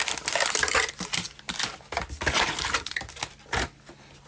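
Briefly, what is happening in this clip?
Cellophane shrink wrap and foil trading-card packs crinkling and tearing as they are unwrapped and handled, with scattered light knocks of cardboard card boxes set down and moved on the table.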